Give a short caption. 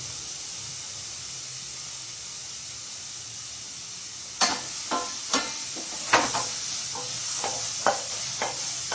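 Chopped onions sizzling steadily as they brown in a dry surgical stainless steel pan with no oil.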